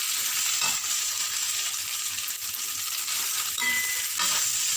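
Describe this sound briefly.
Rice frying in hot oil in a stainless steel wok.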